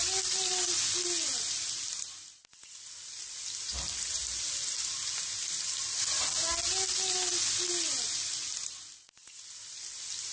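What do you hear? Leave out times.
Oil sizzling under raw potato slices frying on a double grill pan.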